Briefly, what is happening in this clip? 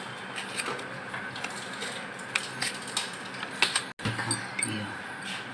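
Metal vegetable peeler scraping the skin off an unripe green mango, a run of small irregular scrapes and clicks.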